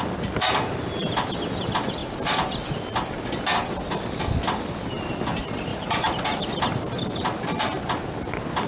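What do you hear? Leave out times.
Small birds chirping and calling, with many short sharp clicks scattered throughout.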